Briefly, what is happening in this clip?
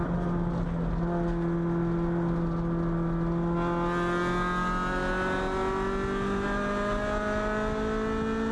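Honda B20B 2.0-litre four-cylinder engine heard from inside the car, pulling at high revs under power on a track lap.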